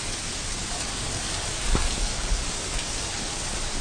Soundscapes > Nature
Ambience Outdoor WetSnow
cold, wet, slush, soundscape, atmosphere, ambient, background, footsteps, weather, nature, field-recording, soft, winter, snow